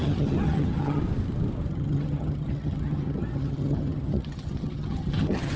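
Wind buffeting the microphone of a camera riding along on a moving bicycle: a steady low rumble, with a single low thump near the end.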